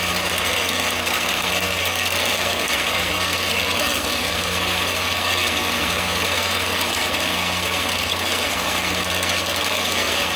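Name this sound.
milling machine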